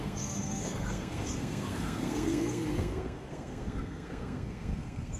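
Auto-rickshaw's small engine running as it drives along a street, with surrounding traffic noise. A short wavering tone rises above it about two and a half seconds in.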